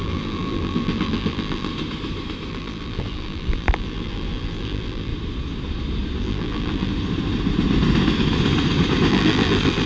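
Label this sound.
freight train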